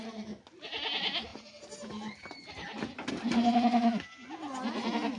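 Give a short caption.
Goats bleating over and over.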